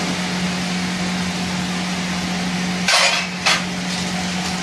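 Onion, tomato and spice masala sizzling steadily in hot oil in a frying pan. About three seconds in there is a brief loud clatter of metal utensils, then a single knock.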